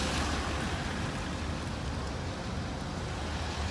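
Steady outdoor street noise from road traffic, an even hiss over a constant low rumble.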